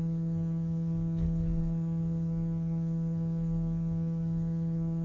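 A steady, low humming drone tone with a row of even overtones, holding one pitch without change. A faint soft sound comes about one and a half seconds in.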